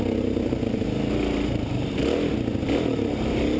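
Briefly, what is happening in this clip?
Dirt bike engine running close to the bike-mounted camera, its pitch rising and falling as the throttle is worked along a twisting trail.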